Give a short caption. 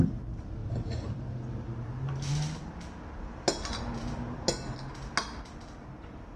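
Metal spoon clinking and scraping against a ceramic plate: about half a dozen sharp clinks.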